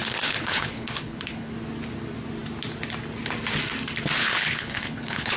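Clear plastic bags of diamond-painting drills crinkling as they are handled. The crinkling comes in irregular clusters, busiest about four seconds in, over a faint steady hum.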